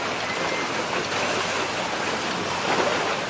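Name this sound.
waves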